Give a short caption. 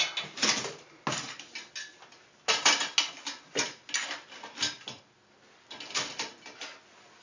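Irregular clanks, knocks and scrapes of a chainsaw and its bar being handled and set into a metal Alaskan chainsaw mill frame on a wooden workbench: metal knocking on metal and on wood.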